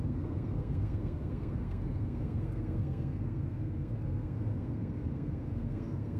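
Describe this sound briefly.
Car running along a paved road, heard from inside the cabin: a steady low rumble of engine and tyre noise.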